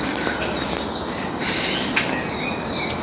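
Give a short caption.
Steady background noise with faint, scattered bird chirps and a few sharp clicks.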